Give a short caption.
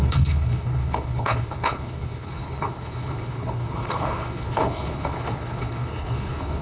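A metal spoon clinking and scraping against a small glass bowl.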